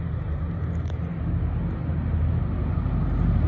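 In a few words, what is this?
airplane engine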